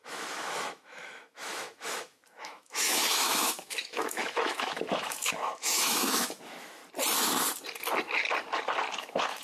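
A person slurping instant noodles out of spicy soup: a string of loud slurps with chewing between.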